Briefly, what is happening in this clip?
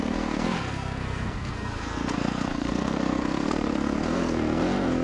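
Dirt bike engine running hard as it is ridden, its pitch rising and falling over and over with the throttle and gear changes.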